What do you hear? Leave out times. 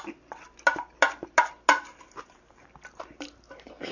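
Chewing, and a metal spoon clinking and scraping against a stainless steel bowl.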